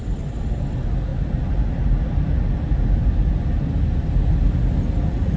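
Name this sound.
car wash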